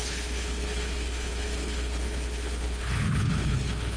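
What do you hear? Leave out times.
A deep breath taken close to a handheld microphone.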